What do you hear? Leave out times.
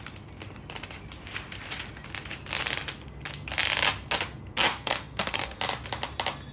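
Baking paper crackling and rustling as it is pulled out of its box and handled.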